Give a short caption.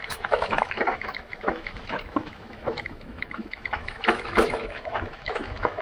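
Mountain bike descending a dirt and rock singletrack: tyres rolling over loose soil and dry leaves, with irregular rattles and knocks from the bike as it hits rocks and roots.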